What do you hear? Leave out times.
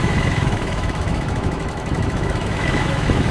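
Busy city street traffic heard from a moving vehicle: a steady rumble of engines and road noise, with a few brief horn toots now and then.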